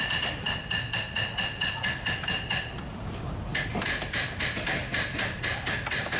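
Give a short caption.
Pneumatic impact wrench on a long extension hammering, running down the strut's top nut, each rapid blow ringing metallic.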